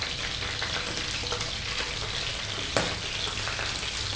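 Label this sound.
frying chicken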